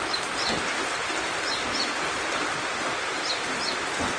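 Light rain falling steadily, with a bird giving short high chirps in quick pairs several times.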